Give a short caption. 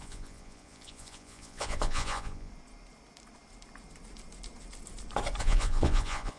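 Kitchen knife slicing boiled chicken thigh meat on a wooden cutting board.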